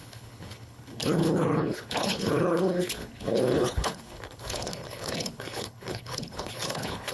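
Puppy growling in three long growls, then a sharp snap about halfway through followed by a run of lighter clicks and taps as it worries a door stopper.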